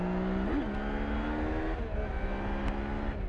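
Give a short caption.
Yamaha Niken GT's 847 cc liquid-cooled three-cylinder engine pulling hard through the gears.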